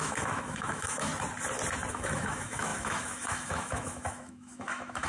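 Paper bag of plain flour crinkling and crackling as it is tipped and shaken over a plastic mixing bowl, flour pouring out; irregular crackles that ease off briefly about four and a half seconds in.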